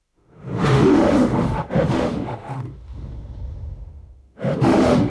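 An animal-like roar heard twice: a long loud roar starting about half a second in and trailing off, then a second shorter roar near the end.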